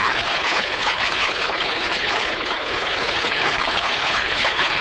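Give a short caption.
Falling rock, gravel and dust pouring down in a cave collapse: a dense, steady rush like heavy rain.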